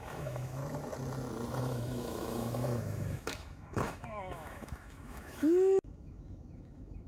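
Skateboard wheels rolling on concrete, then the sharp pop of the tail and a loud slap of the board landing about three and a half seconds in, during a kickflip. A short, loud voice-like call follows about two seconds later and cuts off suddenly.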